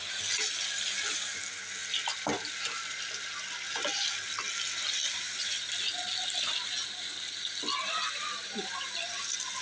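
Sliced potatoes and onion masala sizzling steadily in oil in a metal kadhai while being stirred with a spatula. The spatula knocks against the pan a few times.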